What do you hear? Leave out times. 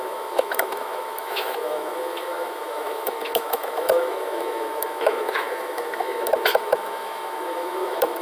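Computer keyboard keystrokes: scattered sharp clicks, some in quick clusters, over a faint steady tone.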